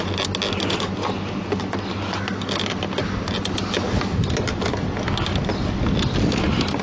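Irregular sharp plastic clicks and creaks as a door trim panel is worked off a 2013 Toyota RAV4 door with a plastic pry tool, the panel's fasteners letting go. A faint steady low hum runs underneath.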